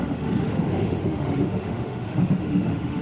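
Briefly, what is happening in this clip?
Inside a moving electric commuter train: the steady running noise of the carriage and its wheels on the rails, with a low hum that comes and goes.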